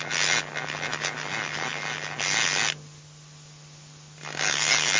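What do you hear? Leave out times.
Salmon fly reel's click-and-pawl check buzzing as a hooked fish pulls line off the reel.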